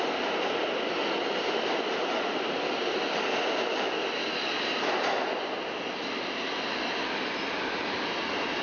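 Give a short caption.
R160A-1 subway train.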